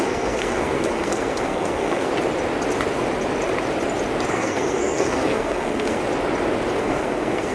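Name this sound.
footsteps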